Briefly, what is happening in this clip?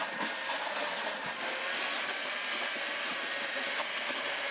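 Knocks, clicks and rustling from buckets and a sack of dry mortar being handled.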